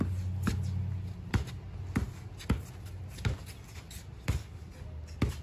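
Basketball dribbled on a concrete driveway: sharp single bounces at an uneven pace, a little more than one a second, over a low steady hum.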